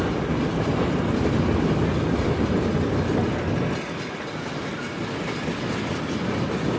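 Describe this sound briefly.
Freight train of tank cars rolling past.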